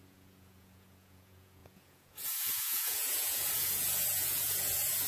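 Aerosol coconut oil cooking spray hissing into a slow cooker's crock: one continuous spray that starts suddenly about two seconds in and holds steady.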